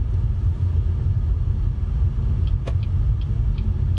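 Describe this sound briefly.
Car driving, with steady low road and engine rumble heard inside the cabin, and a light, regular ticking through the first two-thirds.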